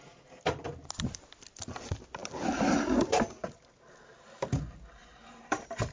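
Knocks and rustling of things being handled close to the microphone: several sharp knocks, a louder rustle just before a sharp knock about three seconds in, then a few more knocks near the end.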